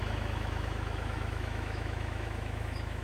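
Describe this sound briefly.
Farm tractor engine running steadily.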